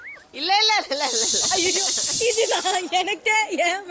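A hissing noise that starts about a second in and lasts about two seconds, heard over people's voices. Just before it, a short pitched sound rises and falls.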